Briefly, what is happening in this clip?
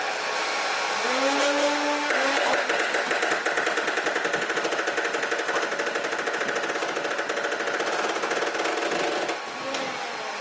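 Nerf Rival Zeus flywheel blaster, modified for full auto on a 2-cell LiPo, firing foam balls in a rapid continuous stream over the steady blowing of a hair dryer that pushes the balls down the feed tube.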